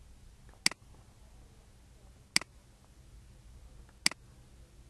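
Computer mouse button clicking three times, about a second and a half apart, as a right-click and menu selections are made.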